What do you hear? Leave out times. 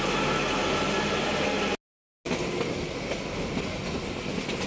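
Kalka–Shimla narrow-gauge train: a diesel locomotive passing close by with its engine running steadily.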